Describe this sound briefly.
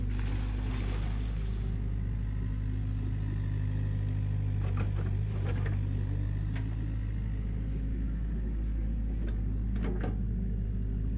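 Mini excavator's diesel engine running steadily, with splashes, sloshing and clunks as the bucket digs through water, mud and sticks.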